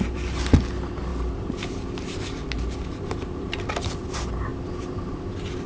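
Old cloth-bound hardback book being opened and its pages turned by hand: soft papery rustles and small clicks, with a single knock of the book against the table about half a second in.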